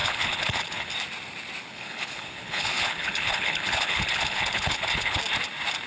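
Movement noise from an action camera worn on a Czechoslovakian wolfdog as she trots along a rocky trail: irregular clicks, knocks and scuffs from her footfalls and the rubbing mount, over a steady hiss. One sharp click sounds just under half a second in.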